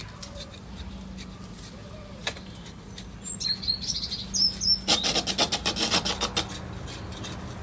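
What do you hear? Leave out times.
Birds chirping over scraping, rubbing and scattered clicks as soil is worked around the base of a potted beech.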